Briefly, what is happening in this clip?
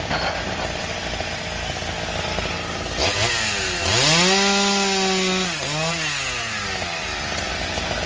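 Chainsaw cutting logs.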